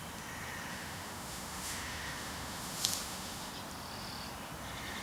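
Outdoor street ambience: a steady low rumble with faint, thin high sounds, broken by a single sharp click about three seconds in.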